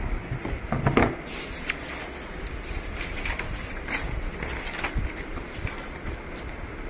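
Paper rustling as notebook pages are handled and turned, with a louder rustle about a second in and scattered lighter rustles and taps after it.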